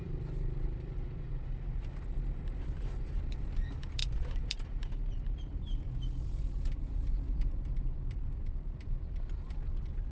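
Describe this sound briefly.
A car driving on a city road, heard from inside the cabin: a steady low rumble of engine and road noise, with small clicks and rattles.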